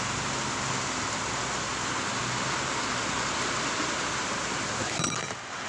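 Steady background hiss with one sharp, loud knock about five seconds in, followed by a brief hush.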